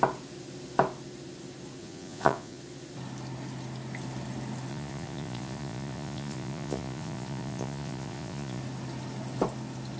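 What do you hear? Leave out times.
A knife chopping on a wooden cutting board, three sharp knocks.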